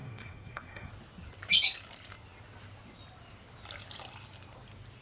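Thick coconut milk being poured from a plastic bowl into a clay pot of vegetables in liquid, a soft liquid pour and trickle, with a short loud rush of noise about one and a half seconds in.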